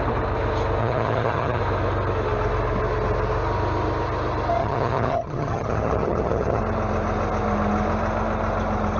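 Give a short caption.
Atlas 1602 wheeled excavator's diesel engine running steadily as the machine drives and pushes snow with its front blade.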